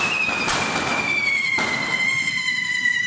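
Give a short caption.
Whistling firework fountains (carretilles xiuladores) fixed to a correfoc dragon figure, burning.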